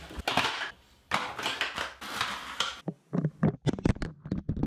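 Rustling and handling noise close to the microphone, then a quick run of sharp clicks and knocks in the last two seconds.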